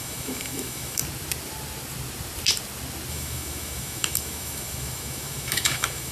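Sparse sharp clicks of small hard plastic: a cupcake-shaped toy container being pulled apart and its hinged lid flipped open. The loudest click comes about two and a half seconds in, with a quick little cluster near the end.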